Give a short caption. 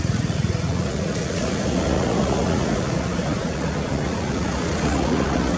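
An engine running.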